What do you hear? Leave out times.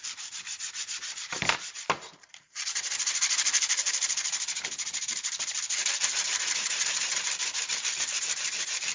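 Wooden lantern parts being hand-sanded with sandpaper: a steady scratchy hiss of rapid back-and-forth rubbing strokes, stopping briefly a few times.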